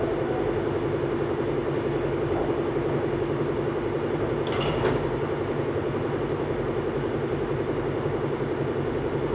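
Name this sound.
injection moulding machine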